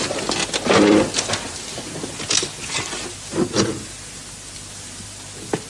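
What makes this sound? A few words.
room noise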